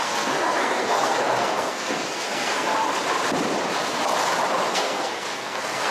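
Bowling ball rolling down a wooden lane with a steady rumble, over the general din of a bowling alley.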